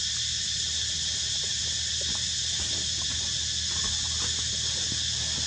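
Steady, high-pitched drone of an insect chorus, unchanging throughout.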